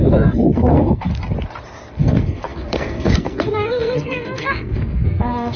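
Footsteps and rustling handling noise as a phone is carried over mulch and grass, loudest in the first second and a half, followed by a few short wordless wavering vocal sounds from a child.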